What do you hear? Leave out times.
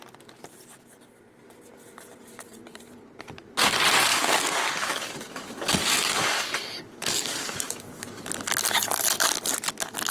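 Plastic trading-card pack wrappers crinkling and tearing as packs are handled and opened by hand. It comes in bursts.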